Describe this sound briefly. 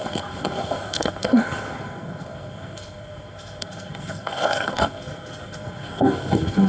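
Gamo Hunter Extreme Pro .22 break-barrel air rifle being cocked and loaded.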